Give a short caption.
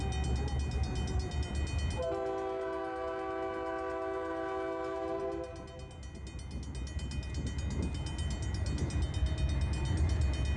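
Diesel locomotive horn blowing the grade-crossing signal as a freight train approaches: long, long, short, long, each blast a chord of several tones. Under it a Safetran mechanical crossing bell rings steadily, with a low rumble between the blasts.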